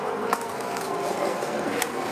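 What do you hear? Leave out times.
Wooden planks knocking and clattering against each other as they are lifted and propped up, a string of irregular sharp knocks.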